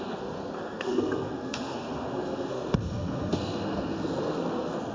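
Table tennis balls clicking off bats and tables, a few scattered hits from several tables in play, over the steady din of a busy sports hall with distant voices. One sharper knock about three seconds in.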